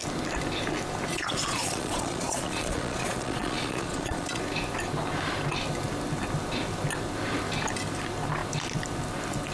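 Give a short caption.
Chewing and biting.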